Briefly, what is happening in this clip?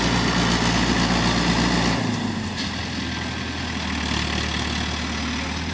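Diesel tractor engines labouring to drag a bogged tractor out of deep mud on a tow rope.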